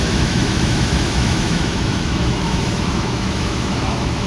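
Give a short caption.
Interior running noise of an MTR K-Train electric multiple unit: a steady rumble of wheels on rail and traction equipment, heard through the car by the door.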